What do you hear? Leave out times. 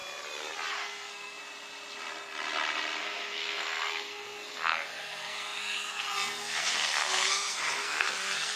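Electric RC helicopter (a stretched Protos, Scorpion motor) in flight: a steady motor and gear whine with main-rotor blade noise.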